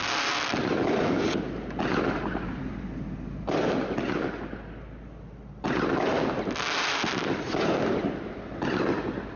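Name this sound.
firework cake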